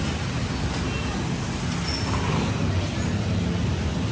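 Roadside traffic noise: a loud, steady low rumble of motor vehicles, with faint voices in the background.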